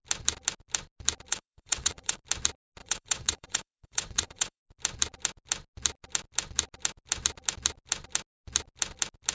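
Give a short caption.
Manual typewriter typing.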